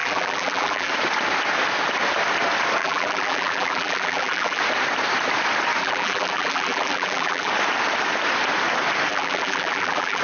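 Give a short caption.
Audience applauding: dense, steady clapping from a full hall, at an even level.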